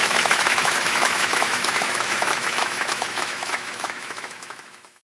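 Audience applauding, fading out and cutting off to silence about five seconds in.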